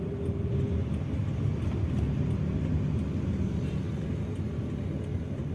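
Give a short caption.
A manual-transmission car being driven on a road: steady engine and tyre rumble.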